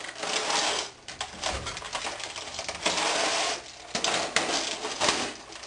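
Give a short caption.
Boots stomping and grinding on an old 1980s word processor: its plastic casing cracks and crunches and loose parts clatter, in irregular bursts with short pauses between.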